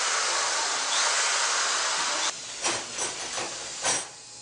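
A power tool's loud, steady rushing hiss cuts off suddenly about two and a half seconds in. It is followed by a few sharp knocks and clicks, the loudest near the end.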